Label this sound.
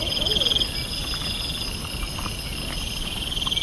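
insects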